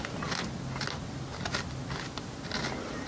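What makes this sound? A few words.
chewing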